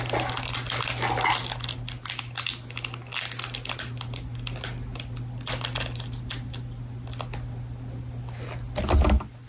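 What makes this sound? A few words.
foil wrapper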